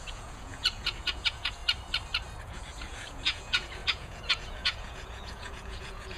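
Helmeted guineafowl calling in two runs of harsh, rapid clicking notes, about six a second, with a few single notes later, over a steady low background rumble.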